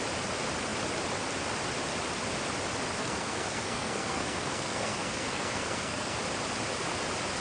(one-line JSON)
{"title": "ERM fieldwork -mine water pump outlet", "date": "2010-07-04 15:57:00", "description": "water pumped out from an oil shale mine 70+ meters below", "latitude": "59.18", "longitude": "27.32", "timezone": "Europe/Tallinn"}